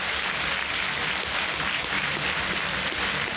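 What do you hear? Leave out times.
Arena crowd applauding, a dense steady clatter of many hands clapping.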